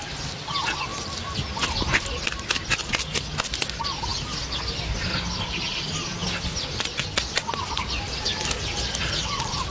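Small birds chirping and calling, with several runs of sharp clicks or taps, one around two to three seconds in and another around seven seconds in.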